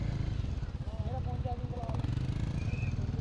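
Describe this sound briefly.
Motorcycle engine idling steadily, with faint voices of people nearby.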